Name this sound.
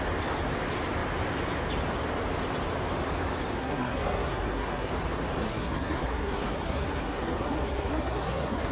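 bird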